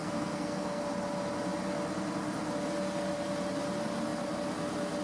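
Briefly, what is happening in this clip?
Liebherr LTM1350-6.1 mobile crane running during a lift: a steady engine hum with a whine held at one pitch.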